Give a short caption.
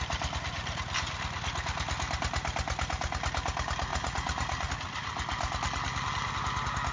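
Single-cylinder diesel engine of a công nông farm vehicle running with a fast, even firing pulse, under load as the vehicle drives out of mud.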